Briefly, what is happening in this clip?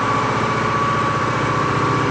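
Ship's diesel generator engines running steadily in the engine room: a loud, even machinery drone with a steady high whine over it.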